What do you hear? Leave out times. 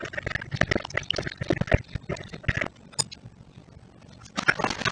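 Metal fork stirring flour in a plastic mixing bowl.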